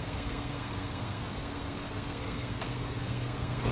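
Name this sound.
metro train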